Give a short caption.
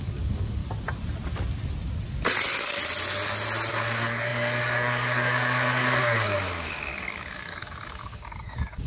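Small rock pieces clicking and knocking against metal over a low rumble.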